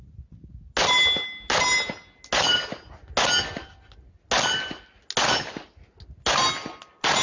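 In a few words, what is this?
pistol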